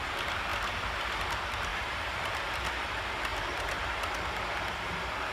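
OO gauge model HST train running along the layout track: a steady rushing noise of wheels on rails, with faint irregular ticking.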